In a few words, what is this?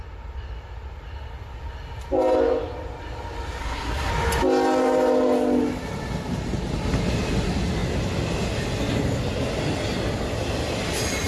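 freight train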